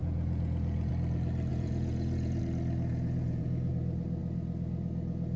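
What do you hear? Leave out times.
Lamborghini Huracán Tecnica's naturally aspirated 5.2-litre V10 idling steadily, with no revving.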